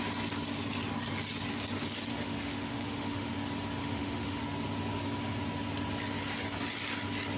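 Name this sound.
plastic bag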